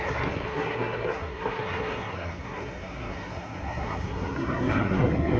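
Military fighter jet flying a display pass, a loud, deep jet rumble that swells over the last couple of seconds as the aircraft banks toward the crowd.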